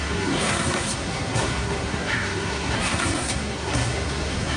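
TTF-520AF PET thermoforming machine running in production, a steady low machine drone with a repeating cycle: about every two and a half seconds a short high hiss and a few mechanical clicks, twice.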